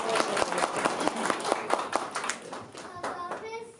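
A group of people clapping, dense at first and thinning out about three seconds in, with voices starting near the end.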